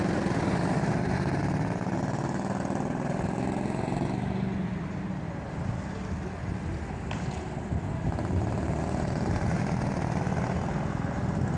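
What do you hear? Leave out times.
Go-kart engines running as karts lap the track.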